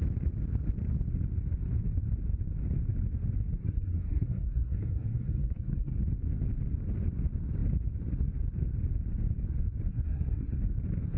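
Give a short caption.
Heavy wind buffeting on the microphone over the running engine of a Honda CB500 parallel-twin motorcycle at speed.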